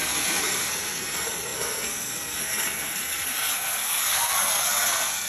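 Small ocean waves breaking on a sandy beach and washing up the shore, with a louder surge of surf about four seconds in.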